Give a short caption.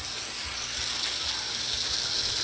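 Home-built 2x42 belt grinder running, its belt travelling over 3D-printed plastic wheels and driven by the motor from a 1x30 hobby belt sander.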